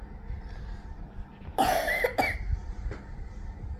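A person coughing: a short double cough about two seconds in, loud against an otherwise quiet room.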